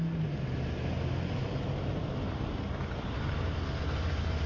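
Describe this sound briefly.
Heavy diesel semi trucks passing close by with other road traffic, their engines pulling up in pitch through the gears several times.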